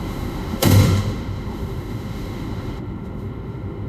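A single heavy slam about a second in, fading out over about a second into a low hiss.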